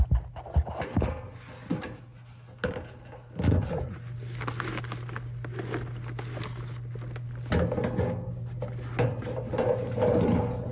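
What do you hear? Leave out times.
Scattered knocks, clicks and scrapes of a furnace's sheet-metal access door being handled and worked loose, over a steady low hum.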